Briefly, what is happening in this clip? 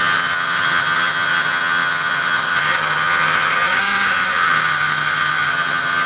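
The .28 BigBlock nitro engine of an Ansmann Virus 2.0 1/8 buggy running at a fast idle with a little throttle held, on its first tank of break-in with the mixture set rich.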